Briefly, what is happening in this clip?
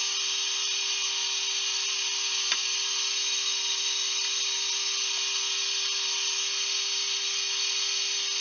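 Small wood lathe running steadily with nothing cutting or sanding the spinning ash handle: a constant motor hum with one steady tone and a hiss above it.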